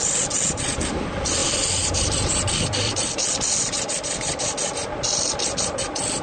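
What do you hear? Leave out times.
A turning tool cutting into a wooden vase blank spinning on a wood lathe, with the lathe's motor running.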